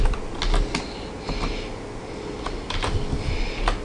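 Computer keyboard typing: a handful of irregular keystrokes as a short name is typed.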